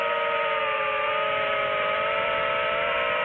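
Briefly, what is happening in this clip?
Multirotor drone's motors and propellers whining steadily as it flies, the pitch drifting slightly up and down.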